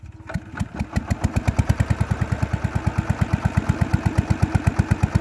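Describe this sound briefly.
Small engine-driven irrigation water pump running, feeding sprinklers.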